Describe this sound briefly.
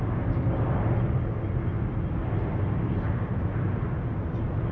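Airbus A330 jet airliner's engines rumbling steadily as it rolls along the runway, heard from beside the runway.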